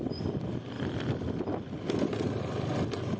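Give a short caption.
Running engine and road noise of a moving vehicle, with wind buffeting the microphone, steady throughout.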